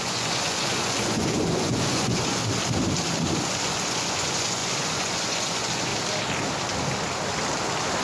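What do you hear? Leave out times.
Heavy tropical rain pouring steadily, with low rumbles of thunder swelling several times.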